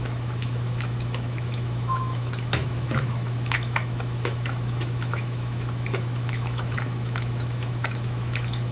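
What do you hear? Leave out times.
A person chewing a soft Little Debbie Christmas snack cake, with small scattered wet mouth clicks, over a steady low hum.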